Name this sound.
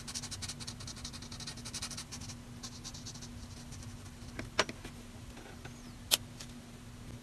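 marker pen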